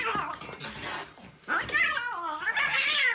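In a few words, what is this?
cat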